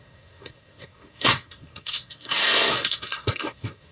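Paper trimmer cutting card: a sharp click, then a rasping slide of under a second as the blade runs through the card, with lighter clicks of the card and trimmer being handled around it.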